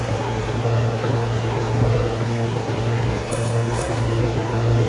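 Steady machine hum with a constant low drone, typical of barn machinery running. A few faint high ticks come about three and a half to four seconds in.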